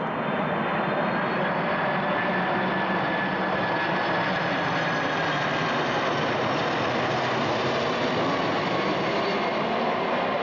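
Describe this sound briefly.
Turbofan engines of a Boeing 747-400 freighter on approach with its gear down, passing low overhead.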